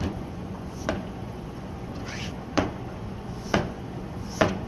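Chef's knife slicing a peeled potato and knocking on a plastic cutting board, a sharp knock every second or so, with one softer scrape midway.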